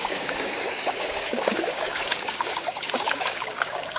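Water lapping and trickling, with many small irregular splashes and bubbling clicks.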